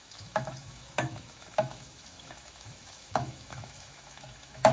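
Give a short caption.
Sliced red onions sizzling as they fry in oil in a small non-stick pot, with a metal spoon stirring them and scraping and tapping against the pan at irregular intervals.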